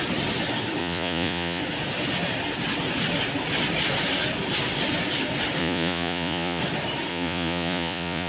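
Goods train of covered wagons running through the station at speed behind a WAG-9 electric locomotive: steady, loud noise of steel wheels running over the rails, with a light rhythmic clatter.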